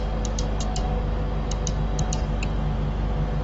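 Computer mouse clicking: about a dozen light, short clicks in two irregular runs, over a steady low hum.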